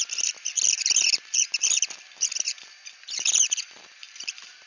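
Hex key turning the bolt of the clamp that holds a Tial blow-off valve onto an aluminium charge pipe: spurts of small metallic scraping and clicking as the bolt is tightened, loudest about a second in and again about three and a half seconds in.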